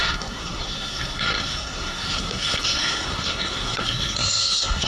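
Water lapping against a kayak hull with wind on the microphone, a single sharp click about four seconds in and a short hiss shortly after.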